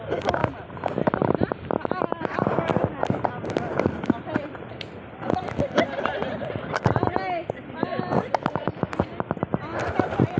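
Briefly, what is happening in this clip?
Several people's voices talking, with quick runs of sharp clicks or pops through much of it.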